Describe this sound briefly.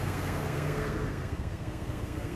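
Heavy diesel truck engine running under way, with steady road rumble, heard from inside the cab.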